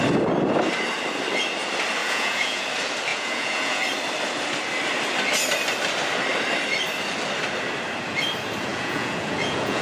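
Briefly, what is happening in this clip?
A long intermodal freight train's container and trailer cars rolling past close by: steel wheels rumbling and clacking over the rail joints, with a few sharp metallic clanks.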